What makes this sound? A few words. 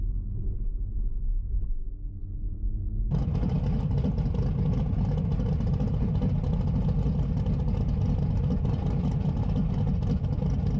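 car engine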